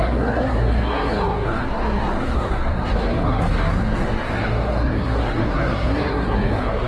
Eslite Bookstore, Sec., Xinsheng S. Rd. - Stairwell
inside the Bookstore, Stairwell, Sony PCM D50 + Soundman OKM II
Taipei City, Taiwan, 7 August